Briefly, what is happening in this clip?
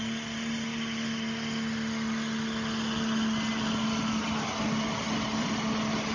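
Turbocharged Cummins diesel engine of a Dodge Ram pickup running at high revs under load as it drags a pulling sled, with a high turbo whistle over the engine note.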